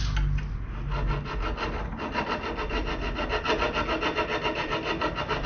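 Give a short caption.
Hand file scraping along the edge of a small aluminium part in repeated strokes, shaping and smoothing the metal.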